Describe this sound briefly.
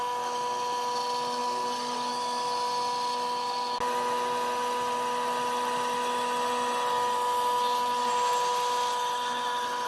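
Band saw running and cutting into a thick wooden block, a steady machine hum with the hiss of the blade through the wood.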